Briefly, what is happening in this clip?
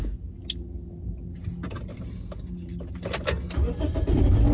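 Car keys jangle and click at the ignition.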